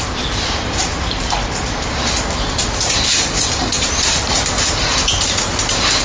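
Staffordshire Bull Terrier puppies' claws clicking irregularly on a tiled floor, with one louder click about three seconds in, over a low steady hum.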